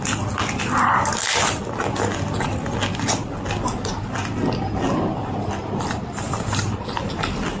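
Close-up eating sounds of a water-filled pani puri: one loud, crisp crunch as the fried shell is bitten about one and a half seconds in, then many small wet, crackling chews with the mouth closed.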